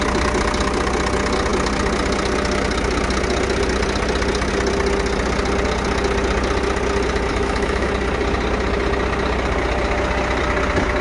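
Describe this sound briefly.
Scania P114 380's 11-litre six-cylinder turbodiesel idling steadily, heard close to the open engine bay.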